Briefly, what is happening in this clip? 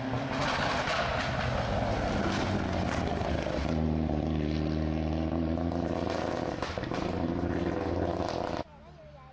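Rally cars driven hard past one after another, among them a Subaru Impreza WRX STi and a Mitsubishi Lancer Evolution: turbocharged four-cylinder engines revving up and down through gear changes on the stage.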